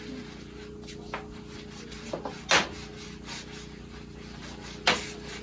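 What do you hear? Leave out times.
Outdoor bucket-and-sponge bath: a handful of short, sharp wet splashes and slaps.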